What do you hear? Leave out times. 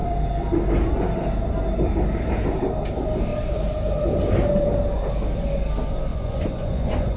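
Elevated metro train running, heard from inside the passenger car: a steady rumble of wheels on the track.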